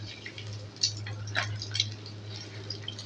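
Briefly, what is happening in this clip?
Egg-coated shami kababs sizzling as they shallow-fry in hot oil, with scattered crackling pops and the clicks of a metal spatula against the pan as a kabab is turned over. A steady low hum runs underneath.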